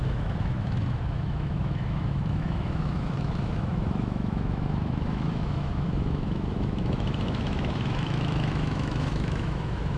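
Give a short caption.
Motor scooter engine running steadily while riding in slow traffic, with wind and road noise over the microphone.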